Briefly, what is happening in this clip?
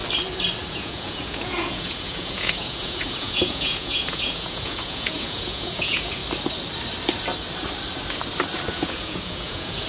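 Water in a large aluminium pot of bamboo shoots and rice.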